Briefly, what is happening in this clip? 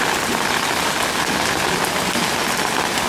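Steady rain falling on wet pavement and puddles: an even hiss with now and then a sharper drop hit.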